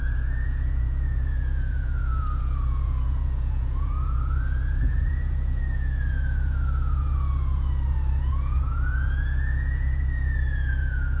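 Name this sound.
siren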